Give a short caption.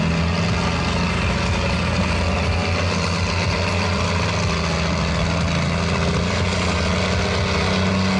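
Big-tyred lifted mud truck's engine running steadily as it churns slowly through deep mud.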